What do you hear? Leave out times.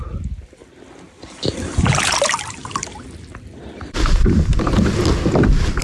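A bass being released over the side of a kayak.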